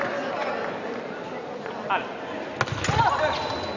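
Sabre fencers' footwork on the piste: scattered shoe scuffs and taps, then a sharp crack and heavy thumping steps about two and a half seconds in as the two close in an attack, over the murmur of a sports hall.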